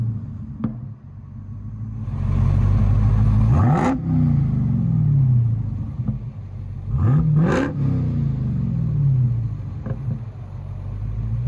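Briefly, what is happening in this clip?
Dodge Charger Hellcat's 6.2-litre supercharged Hemi V8 idling and revved in three quick blips, each rising sharply and falling back to idle.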